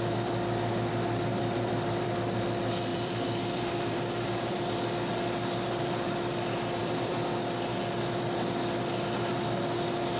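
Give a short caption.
A Delta belt and disc sander and its dust collector running with a steady hum and a whine.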